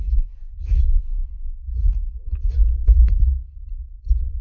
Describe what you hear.
Microphone foley - bumps, thumbs, touching cables, unplugging XLR, windscreen
Foley sounds. Neumann TLM 103 microphone being adjusted, its cables bumped, tapping on the windscreen, removing the windscreen, tapping on the microphone, tapping on the pop filter, putting windscreen on, turning microphone, the XLR cable being unplugged and then plugged back in.
Good sounds for stand up comedy, concert scenes, karaoke, general microphone maintenance.